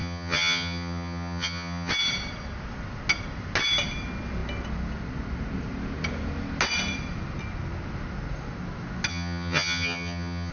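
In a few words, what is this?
hammer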